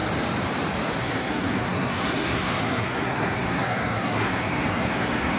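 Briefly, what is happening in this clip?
Water rushing steadily from a burst dam pipeline and pouring down the hillside.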